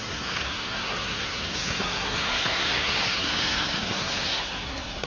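A passing vehicle: a rushing hiss that builds over a couple of seconds, is loudest a few seconds in, then fades, with a few faint clicks.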